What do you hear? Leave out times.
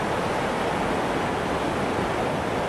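Creek water pouring over a low mill dam and churning in the whitewater below.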